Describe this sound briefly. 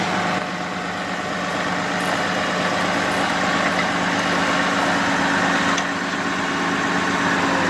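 Sterling Bullet bucket truck's Cummins 6.7 L diesel running steadily with the PTO engaged, driving the Altec AT37-G boom hydraulics. Its note wavers in pitch a few times.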